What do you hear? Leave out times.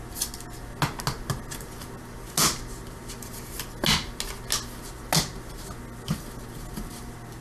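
A few scattered taps and clicks as cards and packs are handled.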